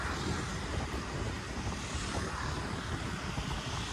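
Steady wind rumble and road noise from a moving vehicle driving on a wet road, with no distinct events.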